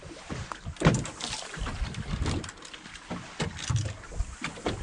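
Water slapping and sloshing against the hull of a small fishing boat drifting with no engine running, with irregular knocks and thumps, the loudest about a second in.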